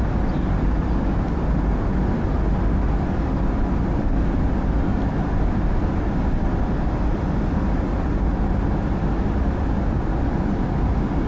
Dovozna cesta, Maribor, Slovenia - corners for one minute
one minute for this corner: Dovozna cesta
20 August, 19:02